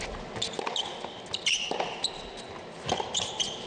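A tennis ball is struck back and forth with rackets in a rally, giving sharp hits and bounces about once a second. Short high squeaks of sneakers on the indoor hard court come in between.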